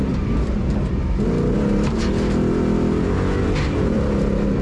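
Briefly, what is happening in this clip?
Off-road rally 4x4's engine driven hard along a dirt track, its pitch climbing and breaking off again and again as it revs up through the gears.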